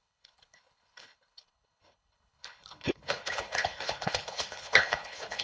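Tarot deck being shuffled by hand: a few faint ticks, then, a little before halfway, a rapid run of dense card clicks that goes on to the end.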